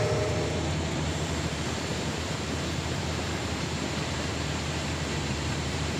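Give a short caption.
Band sawmill running and cutting lengthwise through a large trembesi (rain tree) log: steady machine noise with a low motor hum.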